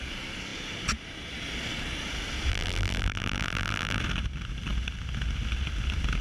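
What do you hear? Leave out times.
Wind noise on a helmet-mounted action camera.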